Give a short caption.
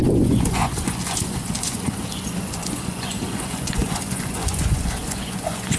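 Quarter Horse gelding's hooves on soft arena dirt as it breaks out after a calf and gallops.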